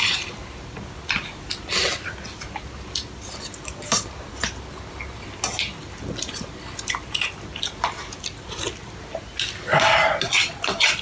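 People eating with spoons and forks from ceramic bowls: chewing, with scattered sharp clinks and scrapes of cutlery on the bowls and a busier clatter about nine and a half seconds in.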